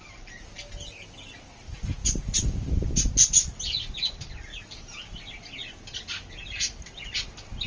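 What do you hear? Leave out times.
Cockatiels chirping in short, scattered calls.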